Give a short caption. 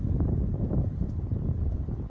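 Low rumbling wind noise buffeting the microphone, steady throughout with irregular gusts.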